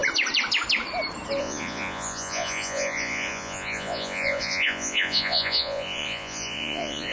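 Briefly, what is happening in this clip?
Several birds chirping and trilling.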